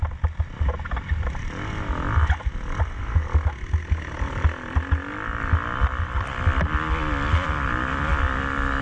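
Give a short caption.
KTM 250 SX-F motocross bike's four-stroke single-cylinder engine being ridden hard, its revs rising and falling again and again as the rider accelerates, shifts and backs off.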